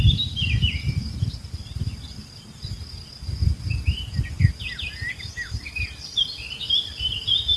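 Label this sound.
birds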